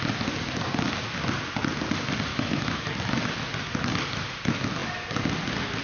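Several basketballs being dribbled at once on a gym floor: many overlapping, irregular bouncing thuds.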